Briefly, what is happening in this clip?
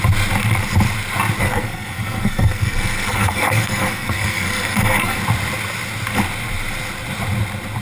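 Whitewater rapid rushing around a wooden rowboat.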